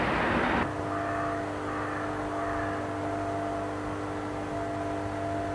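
Class 86 electric locomotive standing with its equipment running: a steady electrical hum with several fixed tones. In the first second, loud train noise from the previous shot cuts off suddenly.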